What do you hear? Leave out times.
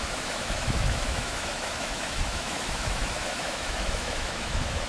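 Steady rush of flowing mountain water.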